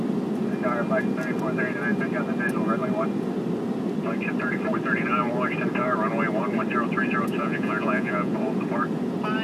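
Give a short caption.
Steady low rush of cockpit noise in a Boeing 717 on final approach with its landing gear down: airflow and engine sound. Four stretches of radio voice chatter come and go over it.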